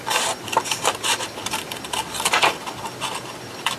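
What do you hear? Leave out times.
Small craft scissors snipping through paper: a scatter of short snips and paper rustle.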